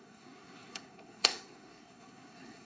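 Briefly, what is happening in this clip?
Small spacers being fitted by hand into a bearing on a mountain bike's suspension linkage.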